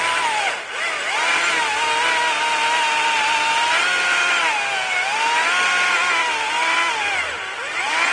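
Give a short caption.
Stihl MSA 140 C 36-volt battery chainsaw running flat out and cutting through a log under light pressure.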